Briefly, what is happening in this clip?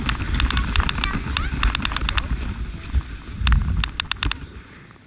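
Sledge sliding down a packed-snow luge run: a rough rumbling scrape of the runners over the snow, with scattered clicks and knocks.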